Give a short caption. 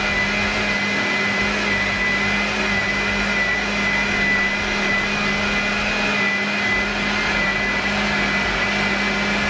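Electric kitchen blender running steadily as it purees cooked pumpkin, with a steady hum and a high whine.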